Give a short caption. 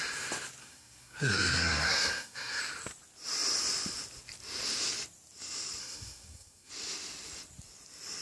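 A man panting hard as he climbs a steep trail.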